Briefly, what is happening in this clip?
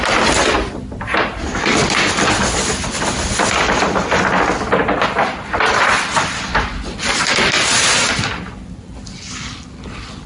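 Gloved hands rubbing dampened black powder across a granulating screen.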